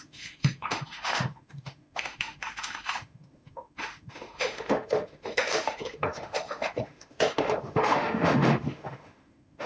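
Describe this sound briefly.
Upper Deck hockey card packs being torn open and their wrappers crinkled, with the cards shuffled and flicked through, in a string of short crinkles and clicks.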